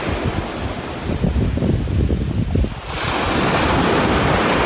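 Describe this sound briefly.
Small ocean waves breaking and washing up the shore.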